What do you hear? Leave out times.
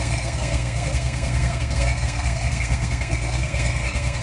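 Small-block Chevy 350 V8 with a big Lunati cam idling steadily in a Chevrolet pickup, with a kind of noisy valve train that the owner puts down to the big cam.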